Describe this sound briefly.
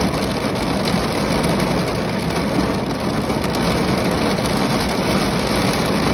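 Rain falling steadily on the roof of a car, a dense even patter.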